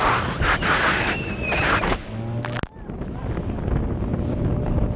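Motorboat running at speed: a steady engine drone under heavy wind noise on the microphone and the sound of water and spray. About three seconds in the sound breaks off sharply for a moment, after which the wind and water noise takes over.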